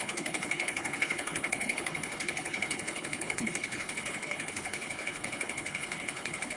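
Laboratory reciprocating plunger pump, belt-driven from an electric motor, running steadily: a fast, even knock from the plunger strokes over a steady high whine.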